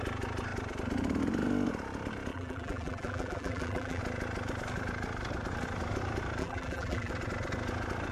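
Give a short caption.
Honda CRF trail motorcycle engine revving in a series of surges, its pitch rising and falling.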